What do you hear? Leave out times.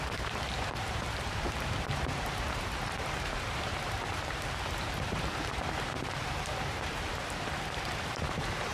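Rain falling steadily, with frequent sharp, irregular drop hits close by.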